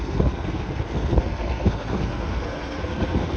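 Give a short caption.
The gasoline V8 (391) of a 1976 Ford F-600 grain truck idling, a steady low rumble.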